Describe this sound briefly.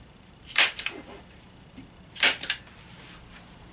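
Hand staple gun firing staples through raw canvas into a wooden stretcher bar.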